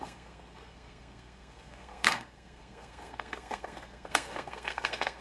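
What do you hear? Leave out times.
Toy packaging being unpacked by hand: irregular clicks, taps and rustles.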